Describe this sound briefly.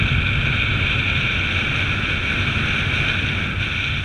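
Airflow and wind rushing over the camera microphone in paraglider flight.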